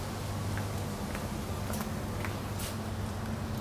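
Steady low hum of room tone with a handful of faint, scattered ticks.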